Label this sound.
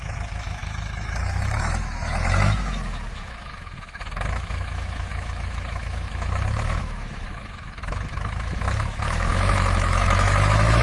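tractor engine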